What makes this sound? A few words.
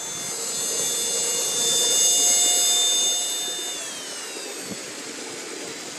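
model steam turbine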